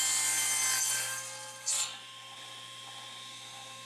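Table saw blade cutting through a 2x4 block on a crosscut sled, the cut ending about a second in, with a brief sawing sound near two seconds. After that the saw runs on freely with a steady hum.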